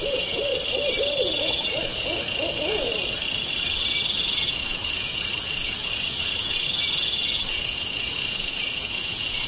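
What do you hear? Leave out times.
Night insect chorus, crickets chirping in steady repeating pulses.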